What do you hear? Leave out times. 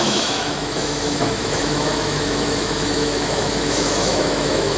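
Mazak Nexus HCN 5000 horizontal machining center running, a steady machine hum carrying several held tones.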